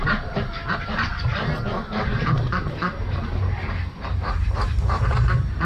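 Ducks quacking, many short calls one after another.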